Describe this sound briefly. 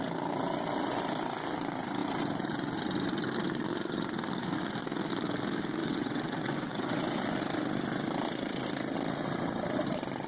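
A pack of racing lawn mowers with factory-stock single-cylinder engines running together around a dirt track, a steady, even engine drone.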